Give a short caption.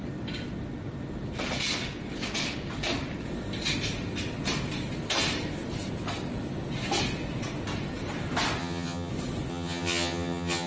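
About a dozen irregular metal clanks and knocks as parts of a vacuum coating machine's main valve are handled inside its steel housing.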